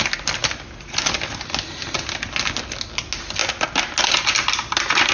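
A clear plastic zip-lock freezer bag being pulled open and handled, making quick crinkling and clicking sounds, with a louder, denser run of crackling near the end.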